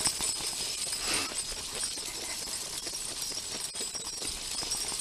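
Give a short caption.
Dog sulky rolling along a dirt trail behind a running dog, with a continuous rattling and jingling from the cart and harness and a dense run of small ticks.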